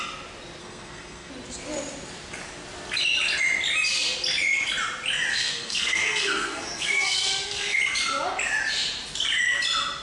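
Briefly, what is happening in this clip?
Many short bird chirps and calls at irregular intervals, some harsher like squawks, over a background of people's voices chattering.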